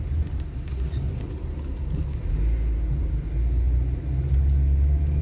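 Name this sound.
car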